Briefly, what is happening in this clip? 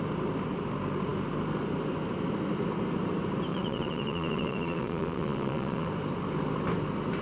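JCB 3DX backhoe loader's diesel engine running steadily while the backhoe arm digs in mud.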